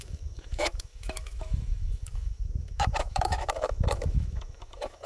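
A few light clicks and taps as a small knife cuts a green vegetable over a metal mess tin, then a clatter of metal on metal as the tin's lid is set on, about two and a half seconds in. A low rumble runs underneath.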